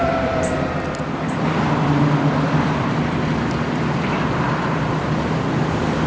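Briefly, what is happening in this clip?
E-One fire engine's siren wailing, slowly rising and falling several times.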